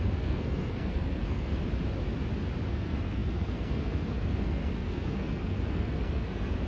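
Horseshoe Falls at Niagara: a loud, steady rush of falling water with a deep rumble underneath, unbroken throughout.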